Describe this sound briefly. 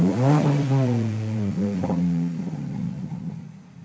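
MINI One engine revved through a Playmini aftermarket exhaust: about a dozen quick throttle blips, each rising and falling in pitch, with idle in between.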